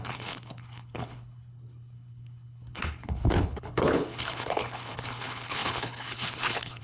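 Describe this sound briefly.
A cardboard retail box opened and its packaging handled by hand: rustling and tearing in bursts.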